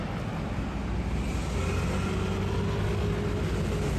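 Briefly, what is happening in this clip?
Rush-hour city road traffic.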